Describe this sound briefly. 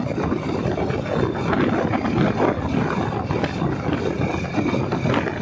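Wind buffeting the microphone of a moving vehicle, with the rumble of the vehicle on the road: a constant rushing noise, heaviest in the low range, with no clear engine note.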